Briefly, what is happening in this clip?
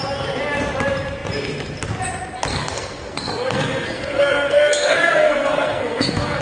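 Basketball being dribbled on a hardwood gym floor, repeated sharp bounces, among spectators' voices and shouts ringing in the hall.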